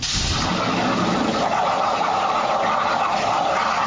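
CNC plasma table torch piercing half-inch steel plate to make a hole, used as a drill press: the arc strikes with a sudden burst, then runs as a loud, steady hiss.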